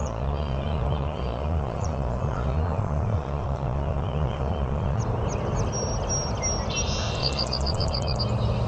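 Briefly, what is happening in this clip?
Steady low outdoor background rumble with three short, high bird calls spread across it.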